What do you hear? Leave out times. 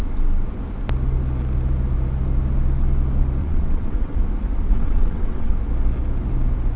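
Ambulance engine and road rumble heard from inside the cab while driving: a steady low drone.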